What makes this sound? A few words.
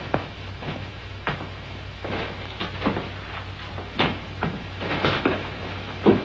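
dishes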